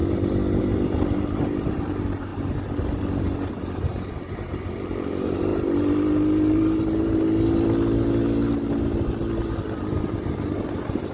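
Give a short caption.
GPX FSE 250E dual-sport motorcycle's single-cylinder engine running under way on a dirt road, revs rising and falling with the throttle.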